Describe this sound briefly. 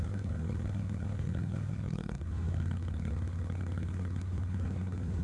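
Touring motorcycle engine running steadily as it rides uphill.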